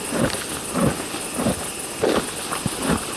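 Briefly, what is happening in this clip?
Horse chewing.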